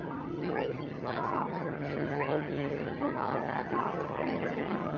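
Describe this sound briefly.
Indistinct chatter of several people talking at once in a large room, with no single voice standing out.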